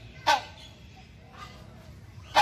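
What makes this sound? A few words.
hornbill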